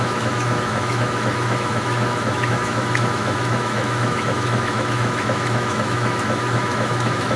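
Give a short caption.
KitchenAid top-loading washing machine in its wash agitation: water churning and sloshing steadily around the agitator with the load of clothes. A steady electrical hum from the frequency converter powering the machine runs underneath.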